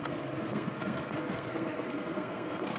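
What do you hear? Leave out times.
Small clicks and scrapes of a plastic anti-siphon valve being twisted by hand onto a threaded brass fitting while its threads are started. A faint steady hum runs underneath.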